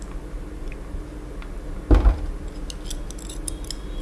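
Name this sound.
spoon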